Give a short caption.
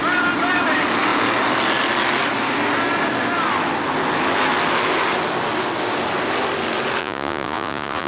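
Dirt-track modified race car engines running around the track, several cars at once, their engine notes rising and falling as they pass.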